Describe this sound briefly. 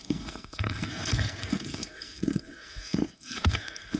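Handling and movement noise of rock samples in work-gloved hands, with footsteps on gravelly ground: rustles and scrapes with scattered clicks and a few sharper knocks. A faint steady high tone comes and goes.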